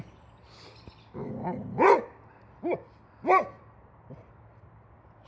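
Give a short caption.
Boxer dog barking at a wheelbarrow tyre in short, sharp barks, about seven in all.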